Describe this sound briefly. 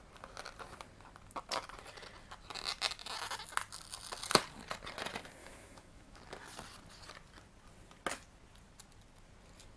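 Paper packaging being opened: a sticker seal peeled from a small cardboard jewellery box and black tissue paper crinkling and tearing as a charm is unwrapped. Scattered sharp clicks among the rustling.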